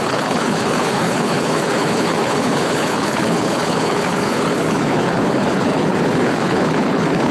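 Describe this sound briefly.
Steady engine and propeller noise of an aircraft, heard from on board, with a few faint steady tones above it.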